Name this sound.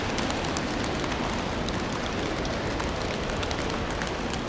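people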